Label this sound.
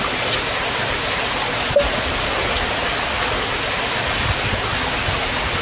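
bamboo cup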